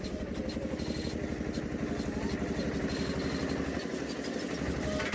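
Engine of a wooden river ferry boat running steadily under way, a rapid even beat of firing pulses.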